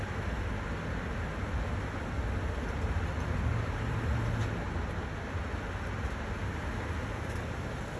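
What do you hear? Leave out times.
Street traffic: a steady rumble of cars and trucks moving along a multi-lane boulevard.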